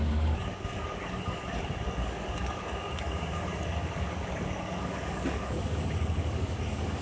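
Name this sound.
deep frying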